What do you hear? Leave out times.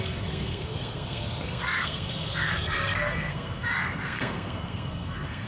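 A flock of house crows cawing, many harsh calls overlapping.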